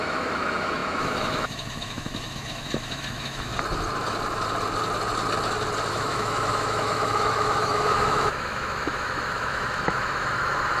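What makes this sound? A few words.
tractor engine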